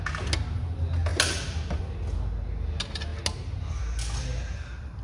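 Irregular light metallic clicks and taps as clutch plates are pressed into place in the aluminium case of a Jatco JF506E automatic transmission, over a steady low hum.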